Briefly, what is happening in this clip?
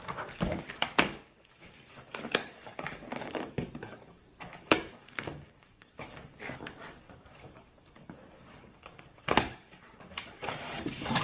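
Cardboard box and plastic packaging being handled while items are unpacked: irregular knocks and thunks with bursts of rustling in between.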